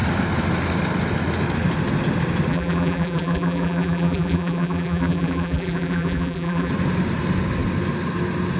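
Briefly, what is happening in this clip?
Kubota DC-105X combine harvester's diesel engine running as it cuts rice.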